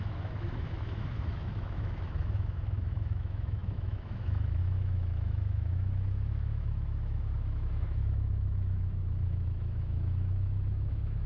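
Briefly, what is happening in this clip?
An off-road 4x4 driving along a rough track, heard from on board as a steady low engine and drivetrain drone.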